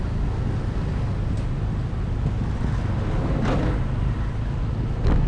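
Wind rushing over the microphone with the low rumble of street traffic, recorded on the move through city streets. There is a brief hissing swell about three and a half seconds in, and a sharp knock near the end that is the loudest sound.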